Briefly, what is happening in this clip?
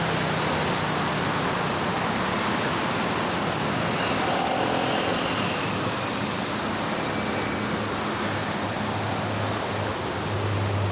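Road traffic.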